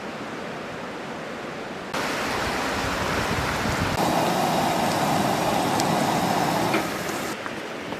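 Steady rushing of a shallow creek flowing over rocks, getting louder and fuller about one and a half seconds in, with a few faint clicks.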